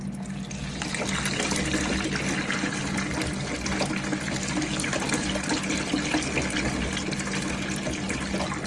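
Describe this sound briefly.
Front-loading washing machine filling for a wash cycle: water runs into the drum and sloshes through the turning laundry over a steady low machine hum.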